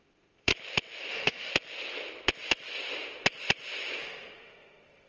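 Glock 17 9mm pistol fired in four quick double taps, eight shots in pairs about a third of a second apart and roughly a second between pairs, each followed by rolling echo that dies away a second or so after the last shot.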